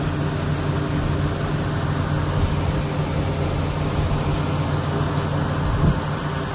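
Rainwater rushing steadily out of a French drain's pop-up emitter and spilling over the concrete, over a steady low hum. A brief low thump about six seconds in.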